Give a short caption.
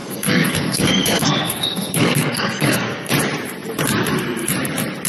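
Several basketballs bouncing on a hardwood gym floor during warm-up dribbling and shooting: irregular, overlapping thuds that echo in the large gymnasium.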